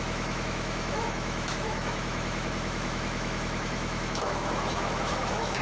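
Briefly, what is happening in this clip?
Old crawler tractor's diesel engine running steadily.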